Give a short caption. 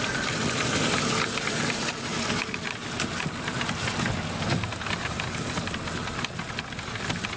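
Traxxas 6x6 radio-controlled truck driving through snow: its electric motor and drivetrain whir along with the crunch of tyres in snow and scattered clicks. The sound grows gradually fainter as the truck moves away.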